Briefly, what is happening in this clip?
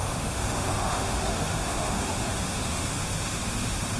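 Steady outdoor rushing noise with a rumble, wind buffeting an open microphone.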